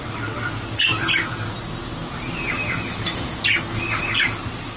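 Budgerigars chirping: two short chirps about a second in, then a run of chirps and short whistled calls a little later.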